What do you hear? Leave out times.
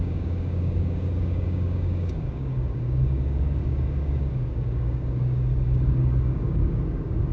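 Engine and road noise of a vehicle driving through town streets.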